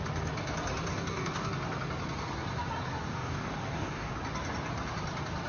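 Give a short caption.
Ambience on a covered pedestrian bridge.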